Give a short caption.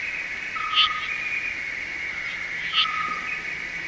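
Nature ambience: insects trilling steadily.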